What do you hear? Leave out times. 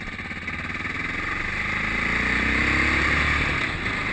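Yamaha Ténéré motorcycle engine running at road speed, with steady wind rush.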